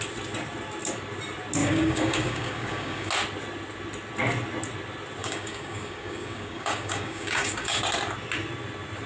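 A rose-ringed parakeet rummaging with its head inside a carrier bag of toys: scattered, irregular clicks and rustles of the bag and the toys. One sharper click about three seconds in is the loudest.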